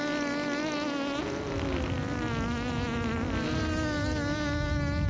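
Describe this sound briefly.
A soundtrack drone of several warbling pitched tones that slide slowly downward.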